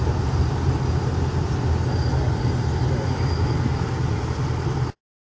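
Rice combine harvester's diesel engine running steadily, a low even hum. The sound drops out completely for about half a second near the end.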